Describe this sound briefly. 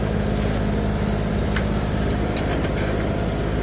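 A steady low mechanical hum runs throughout, and a spatula gives a few faint taps and scrapes against a frying pan as food is folded together in it.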